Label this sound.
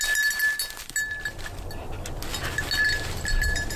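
beagle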